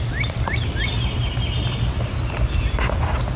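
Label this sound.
bird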